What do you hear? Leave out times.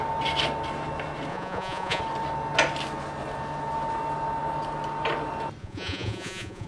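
Sharp metal clicks and scrapes from steel tongs and the freshly quenched steel machete blade being handled at a bench vise, over a steady machine hum with a high whine.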